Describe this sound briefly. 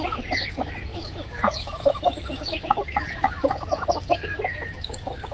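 A free-range flock of Aseel and desi chickens clucking softly, many short scattered calls overlapping.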